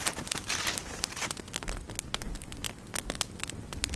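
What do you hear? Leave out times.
Softwood campfire crackling, a dense run of sharp snaps and pops.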